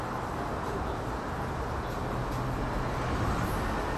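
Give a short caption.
Steady road traffic noise from a busy city street.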